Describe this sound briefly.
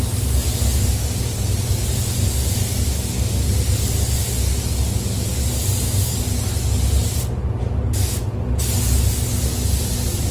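Compressed-air spray gun hissing steadily as it sprays a car body panel over a steady low rumble.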